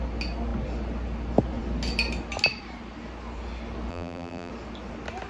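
A few light, sharp clinks and taps of a metal spoon against kitchen containers while ricotta is spooned out of its tub.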